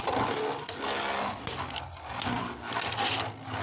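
Two Beyblade Burst tops, a W5 Bahamut and an Ace Dragon, spinning and repeatedly clashing in a plastic stadium: an irregular run of sharp plastic clacks over a steady whirr.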